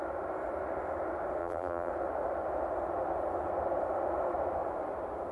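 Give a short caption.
Airbus A319-100 airliner noise.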